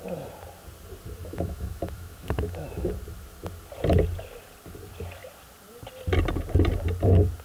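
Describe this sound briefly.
Irregular muffled bumps and low rumbling: water and handling noise on a camera held underwater.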